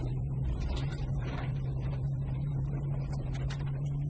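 VW Golf rally car's engine pulling hard at steady high revs on a gravel stage, dipping briefly in pitch near the start and then holding, over road noise, with scattered sharp ticks of stones striking the car.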